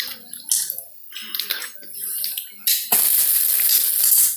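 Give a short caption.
Close eating sounds from someone eating rice cake by hand: chewing, wet mouth and finger-licking clicks, and light rustling of a banana-leaf wrapper.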